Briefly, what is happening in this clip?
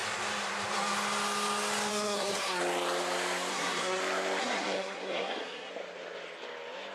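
Mitsubishi Lancer Evolution hill-climb car's turbocharged four-cylinder engine driven hard on a closed mountain road. The engine note climbs steadily through the revs and drops back between stretches.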